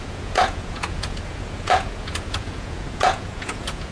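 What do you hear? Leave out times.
Daisy PowerLine 901 multi-pump air rifle being pumped.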